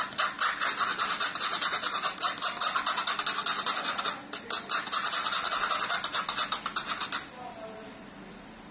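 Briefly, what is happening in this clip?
A utensil scraping and stirring pineapple pulp around a stainless-steel mesh strainer, a quick continuous scratching as the juice is pressed through the mesh.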